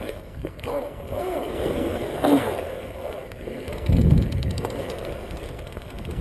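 Small surf waves lapping at the beach, with faint distant voices and a short low rumble about halfway through.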